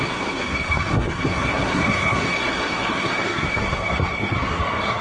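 Air ambulance helicopter climbing away overhead after take-off: rotor blades chopping over a steady high turbine whine.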